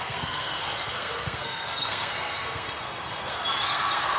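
Indoor volleyball rally in a large, echoing hall: a few dull ball hits and sneaker squeaks over the steady din of play and voices from the surrounding courts.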